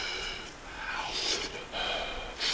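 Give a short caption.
A man eating a mouthful of potato close to the microphone, with breathy huffs and wet mouth noises and a few light clicks.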